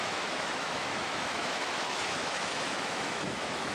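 Small sea waves washing onto a sandy beach, a steady rushing that swells a little about halfway through, with wind buffeting the microphone.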